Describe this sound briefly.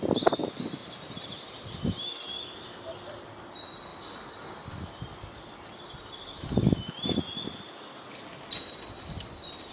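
Small birds chirping and twittering throughout, with irregular rustles and cracks of dry twigs and brush being gathered by hand.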